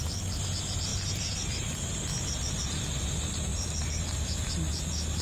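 Crickets chirping in runs of short high chirps, about four or five a second with short pauses, over a steady high insect buzz. A steady low hum runs underneath.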